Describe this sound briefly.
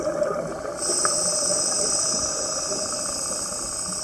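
A scuba diver's breathing heard underwater.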